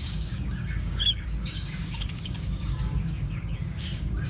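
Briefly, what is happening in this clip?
A flock of caged goldfinches chirping and twittering.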